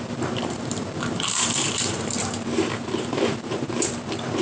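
Crunchy toasted bread with butter and sugar being bitten and chewed. There is a loud crunch about one and a half seconds in, then softer chewing crunches and a sharp crunch near the end.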